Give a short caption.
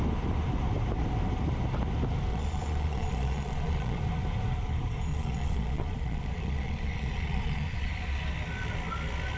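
Steady rush of wind over a bike-mounted camera's microphone, with tyre noise on asphalt, as a road bicycle rolls along at speed.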